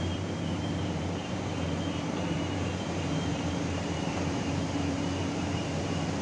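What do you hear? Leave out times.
Steady, loud drone of heavy diesel machinery loading coal into a barge: the excavator on the floating crane and a wheel loader, with a thin high whine over the engine hum.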